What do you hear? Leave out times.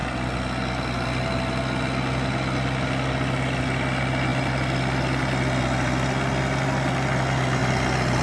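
Tractor engine running steadily under load as it works a flooded rice paddy, growing louder as it draws closer.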